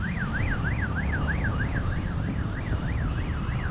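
A siren in a fast yelp, its pitch rising and falling about three times a second without a break, over loud wind and road rumble from riding a motorcycle at highway speed.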